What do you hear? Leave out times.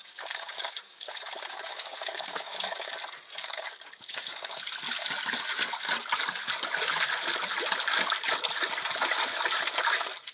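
Water running and splashing, broken by frequent short breaks.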